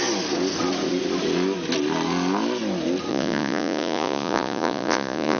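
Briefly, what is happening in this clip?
Sport bike's inline-four engine revving up and down in quick, uneven bursts while the bike spins in tight circles.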